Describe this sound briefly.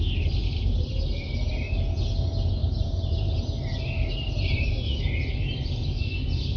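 A chorus of many small birds chirping and trilling at once, in quick overlapping calls, over a steady low rumble of the city.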